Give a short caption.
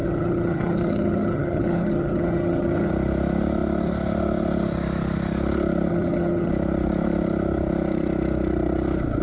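Dirt bike engine running under throttle while riding.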